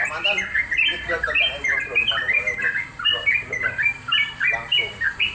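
Caged yellow-vented bulbuls (trucuk) singing and chattering: a fast, continuous run of short bubbly notes, several a second, with a few harsher, lower calls mixed in. The birds hang side by side so that each sets the other singing.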